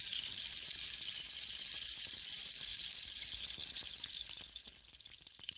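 Rushing water of a waterfall, a steady high hiss that slowly fades out over the second half.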